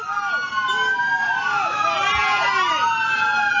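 Police car sirens wailing as the cars approach. Several sirens sound at once, their pitches sliding up and down and crossing each other.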